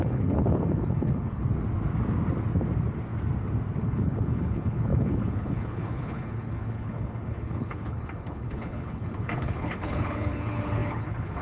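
Steady engine and road rumble with wind, heard from the window of a moving bus. Near the end a vehicle horn sounds for about a second and a half.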